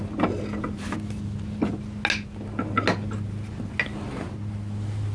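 Knapping tools being picked up and handled, an antler billet and a white plastic rod: a handful of light, separate clicks and knocks, the sharpest about two seconds in, over a low steady hum.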